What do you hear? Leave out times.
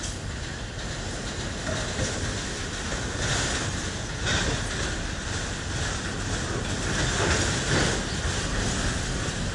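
Freight train cars, autoracks and covered hoppers, rolling past on the track with a steady rumble and wheels clicking over rail joints.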